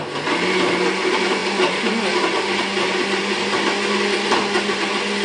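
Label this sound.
blender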